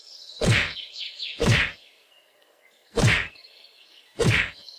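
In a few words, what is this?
bird chirps and thwacks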